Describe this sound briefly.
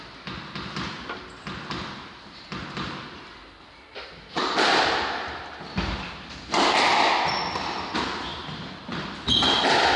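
Squash rally.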